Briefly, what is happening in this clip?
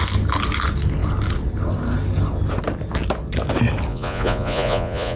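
Close-miked eating sounds.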